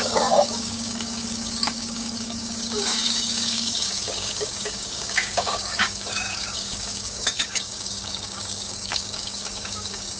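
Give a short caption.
Whole fish frying in hot oil in a wok.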